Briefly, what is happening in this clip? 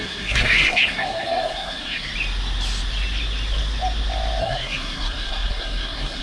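Doves cooing in short, repeated low notes, with small birds chirping around them.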